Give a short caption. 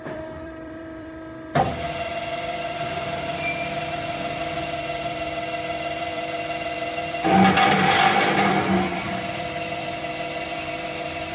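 Automatic cold saw cutting steel tube.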